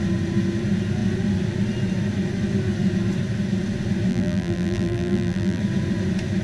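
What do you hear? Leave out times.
Steady low rumble of a KC-10 Extender tanker in flight, engine and airflow noise heard from inside the aircraft, with faint tones that slowly rise and fall.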